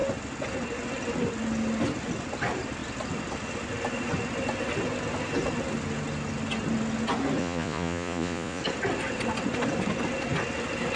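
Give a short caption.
Industrial guillotine paper cutter running steadily, with irregular clacks as its blade cuts through stacks of paper sheets and the cut blocks are shoved along the metal table.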